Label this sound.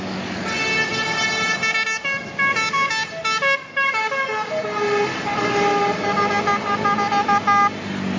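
bus horn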